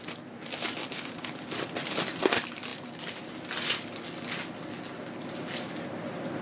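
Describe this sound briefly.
Plastic shrink-wrap being torn and peeled off a CD case, with irregular crinkling and crackling that goes on all through, in sharper bursts here and there.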